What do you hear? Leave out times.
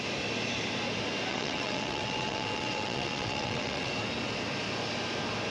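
Fire-engine pumps running with a steady drone while a hose plays water onto the burning church roof, with a crowd talking underneath.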